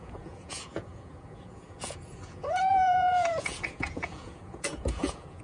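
A cat gives one meow of about a second, rising at the start and then held steady, followed by a few light clicks.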